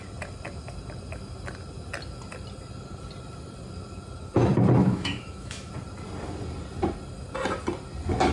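Kitchen handling sounds: a few faint ticks, then one sharp knock about four seconds in, followed by a few lighter knocks and clatters, as things such as a glass oil bottle and the wok are handled and set down.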